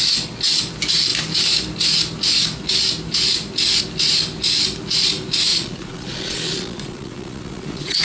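Aerosol can of silver spray paint hissing in quick short spurts, about three a second, for around six seconds, then stopping. A sharp knock near the end.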